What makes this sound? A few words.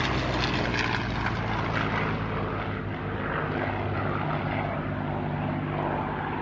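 propeller aircraft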